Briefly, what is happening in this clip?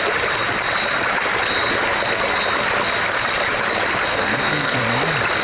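Night forest ambience: a steady, loud rushing hiss carries a continuous high insect trill.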